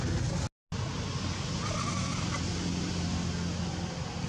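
Steady low rumble of background noise, like a distant engine, broken by a brief cut to silence about half a second in.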